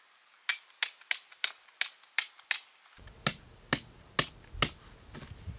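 Hammer blows: seven quick sharp strikes at about three a second, then five more spaced a little wider, with a deeper thud to them.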